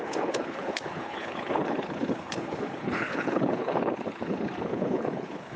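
Wind noise on the microphone outdoors: a steady rush with a few faint clicks.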